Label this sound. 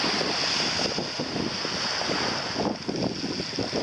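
wind and water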